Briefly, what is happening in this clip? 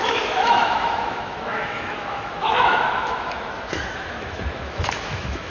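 Badminton play in a large hall: scattered sharp racket hits on the shuttlecock at irregular intervals and squeaks of shoes on the court, with voices in the hall between them.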